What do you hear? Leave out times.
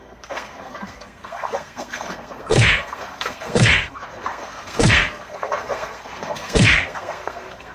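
Water splashing in a small inflatable pool as arms sweep through it in breaststroke strokes.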